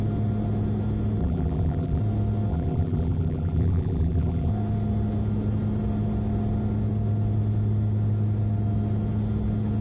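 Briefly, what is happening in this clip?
Airliner cabin noise during landing: the engines' steady low drone as the plane comes down and rolls out on the runway.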